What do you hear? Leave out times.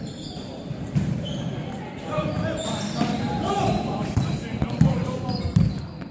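Indoor basketball game: the ball repeatedly bouncing on a sprung wooden court, with players' indistinct shouts and calls and short high squeaks, all echoing in a large hall.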